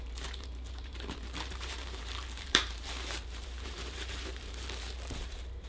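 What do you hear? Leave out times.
Clear plastic poly bag with a zip-up hoodie inside being handled and opened, in irregular rustles and small clicks.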